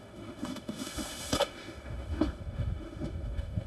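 Handling noise from a phone being fitted onto a tripod: low rubbing and bumping against the microphone, with a sharp click about one and a half seconds in and a softer click about a second later.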